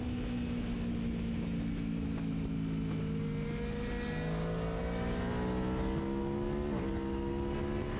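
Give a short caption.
Tuned Aprilia Tuono V4 1100 motorcycle engine under hard riding, its pitch climbing under throttle and dropping back again and again as it is ridden through the gears and bends.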